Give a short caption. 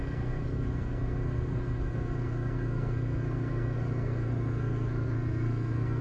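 Honda CBF500's parallel-twin engine running at a steady cruising speed, heard from on the motorcycle, its note holding one even pitch with no shifts or revs.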